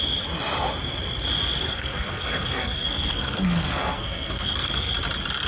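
Crickets trilling faintly and steadily, a high pulsing chirp that keeps going under a few brief low sounds.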